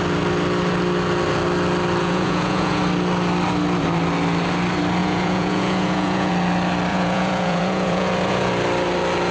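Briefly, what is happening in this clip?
Tractor diesel engine running hard under load as it pulls the weight sled.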